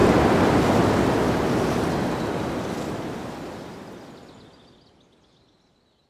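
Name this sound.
wind noise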